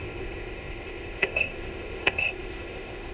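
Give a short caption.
Steady electrical hum.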